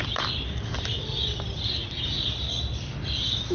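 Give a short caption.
Birds chirping steadily in the background.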